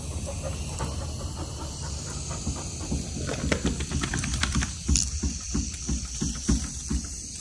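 Young Deutsch Drahthaar (German wirehaired pointer) panting in quick, even breaths, about three a second, clearest in the second half.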